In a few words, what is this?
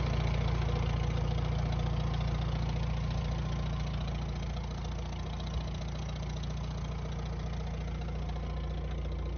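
tractor engine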